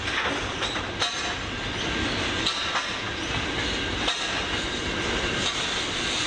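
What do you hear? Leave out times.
Freight train wagons rolling past, wheels clacking over rail joints.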